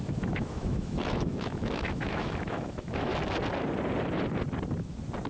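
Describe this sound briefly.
Wind buffeting the microphone in a steady low rumble, with many brief rustles over it.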